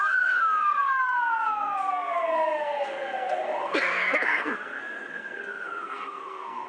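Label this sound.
siren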